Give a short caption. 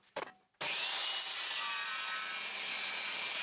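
Bench table saw cutting through a thick block of wood.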